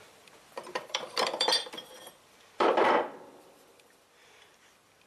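Steel wrist pin, piston and connecting rod from a Chevy small-block being handled on a wooden workbench: a run of light metallic clinks and knocks between about a half and two seconds in, then one short scrape about two and a half seconds in.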